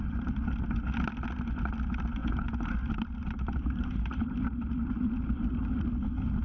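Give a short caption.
Steady rush of wind and rolling noise on a bike-mounted camera during a mountain-bike descent on a bumpy dirt trail, with many small rattles and knocks from the bike over the rough ground.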